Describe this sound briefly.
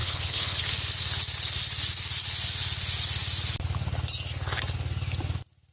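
Water poured into a wok of chicken-skin curry cooking down in hot oil, hissing and bubbling.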